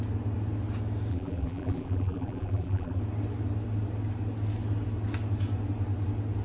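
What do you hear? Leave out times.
A steady low mechanical hum, with a few faint light clicks.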